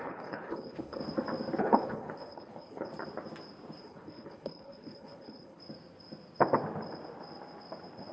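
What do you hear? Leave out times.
Distant fireworks and celebratory gunfire crackling and popping.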